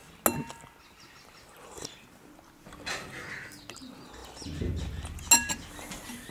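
Cutlery clinking against a dish three times: short, sharp clinks that ring briefly, the loudest about five and a half seconds in.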